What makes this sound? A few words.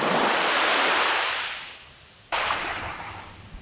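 waves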